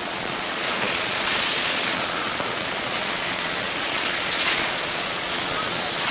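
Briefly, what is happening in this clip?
A steady, unbroken high-pitched insect drone over a soft forest hiss.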